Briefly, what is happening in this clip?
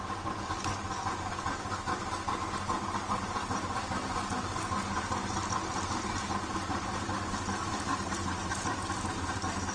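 Shay geared steam locomotive No. 10, built in 1928, working along narrow-gauge track with its log cars, its running noise steady and loud.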